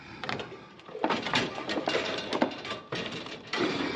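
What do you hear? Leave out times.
Metal hand tools and coils of wire clanking and rattling against each other as tools are pulled out of a pile.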